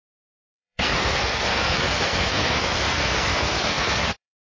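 A string of firecrackers going off so fast that the cracks run together into one steady, loud crackling hiss. It starts suddenly about a second in and cuts off abruptly near the end.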